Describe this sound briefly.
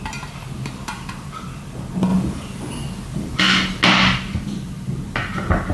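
Hard cheese grated on a handheld metal grater: many quick, fine scraping strokes.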